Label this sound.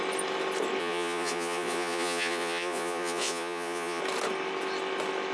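drill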